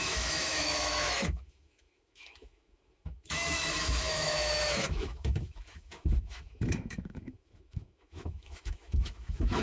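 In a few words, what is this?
cordless drill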